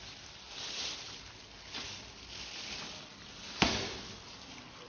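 Background noise with soft rustling swells and one sharp knock a little before four seconds in.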